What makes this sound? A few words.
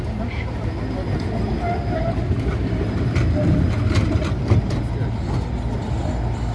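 tram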